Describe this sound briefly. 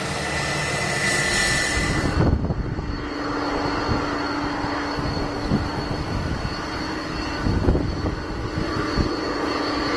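Jet engines of an Airbus A320 airliner running at idle as it taxis and holds on the runway: a steady whine.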